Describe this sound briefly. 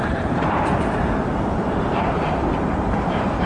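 Wind buffeting the camera's microphone at a high open lookout, making a steady, uneven rumbling noise.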